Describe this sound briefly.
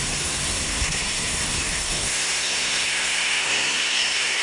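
Angle grinder disc grinding the welded metal belt pulley of a Bosch Rotak 32 lawnmower motor while the motor spins it, truing the pulley on rotation.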